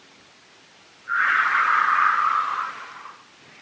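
A single long breath out, a soft hiss of under two seconds starting about a second in, against near silence.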